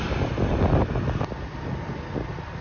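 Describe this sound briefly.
Road traffic noise, cars passing in a steady low rumble with wind buffeting the microphone.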